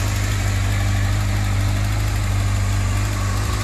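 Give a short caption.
Honda CBF1000A's inline-four engine idling steadily at an even pitch.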